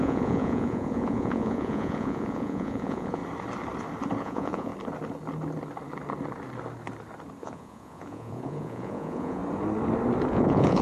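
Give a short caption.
Electric motor of a 3000 W enduro e-bike whining while riding.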